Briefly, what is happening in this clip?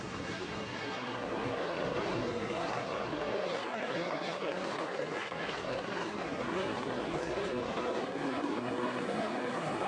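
Gas-turbine engine of an Unlimited hydroplane running, a steady jet-like rush.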